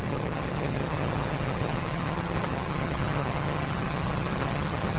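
Steady city street noise: traffic rumble under a constant low hum, with no single event standing out.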